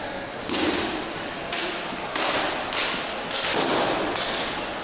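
SCA heavy-fighting blows: rattan swords striking a shield and armour, about six sharp cracks and thuds in quick succession, each with a short echo.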